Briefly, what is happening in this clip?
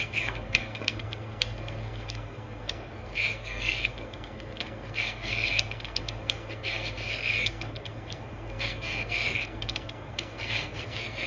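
Y-peeler blade shaving a peeled carrot into thin sheets.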